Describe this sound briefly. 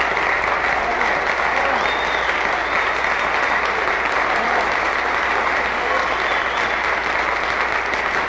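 Concert audience applauding steadily after a live jazz band number.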